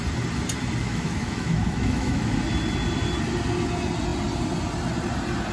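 Steam boiler's burner firing and running: a loud, steady rush with most of its weight low down, starting and stopping suddenly.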